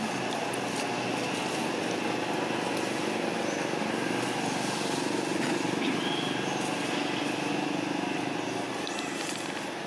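Steady outdoor background noise with the low hum of a distant motor vehicle, strongest in the middle and easing off near the end.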